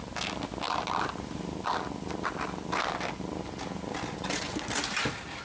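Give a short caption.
Tortoiseshell kitten purring softly.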